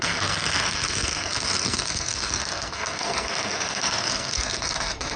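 Electric stick (arc) welding on the iron door frame: a steady crackling hiss that strikes up suddenly about a third of half a second in, as a flat strip is welded in place.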